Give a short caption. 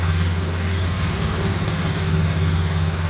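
A small engine running steadily.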